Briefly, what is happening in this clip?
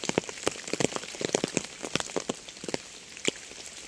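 Rain falling steadily, with separate drops ticking over a hiss of water.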